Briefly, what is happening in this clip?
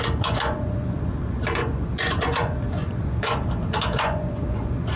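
Metal wrench clicking and clinking against the bolt heads and steel latch bracket of a Jeep trail door latch as the bolts are barely loosened. A dozen or so sharp clicks come at irregular intervals, some in quick pairs, a few with a brief metallic ring.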